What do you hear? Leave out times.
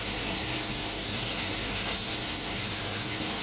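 Automatic chips packing machine's feeder running, with product pouring across the feed tray: a loud, even hiss over a steady low hum.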